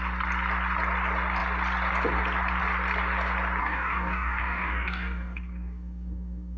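Congregation applauding: a few separate claps build into dense clapping that dies away about five seconds in.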